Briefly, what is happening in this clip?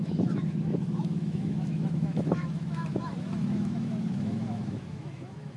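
Supercharged hot-rod engine with Holley carburettors running with a steady low note.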